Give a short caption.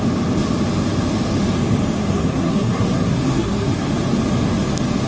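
Steady low drone of a car driving, engine and tyre road noise heard from inside the cabin.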